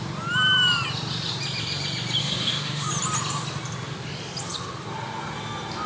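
A baby long-tailed macaque gives one short, arching whimper about half a second in, over steady outdoor background noise with faint bird chirps around the middle.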